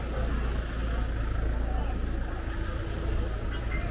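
A motor vehicle running close by on a street, a steady low rumble, under the chatter of people talking.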